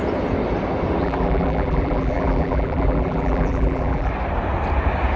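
Freight train approaching in the distance: a steady low rumble. A faint steady hum stops about three and a half seconds in.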